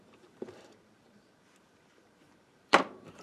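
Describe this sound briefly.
Irregular clicks, clinks and light rattles of hands and tools handling the metal chassis and small parts of a tube reel-to-reel tape recorder being taken apart.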